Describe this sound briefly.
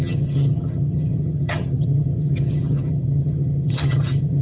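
Hairbrush strokes through long hair, several soft swishes, over a steady low hum.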